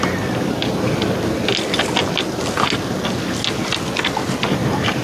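Fishing net being hauled and handled by hand in a boat: scattered light clicks and taps, irregular and mostly from about one and a half seconds in, over a low steady background.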